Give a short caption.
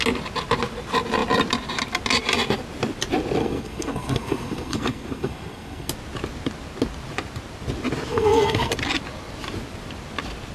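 Handling of a Celestron NexStar hand controller being reassembled: scattered sharp plastic clicks and taps as its black plastic case halves and small parts are fitted and pressed back together, over a low rustle of fingers on the case.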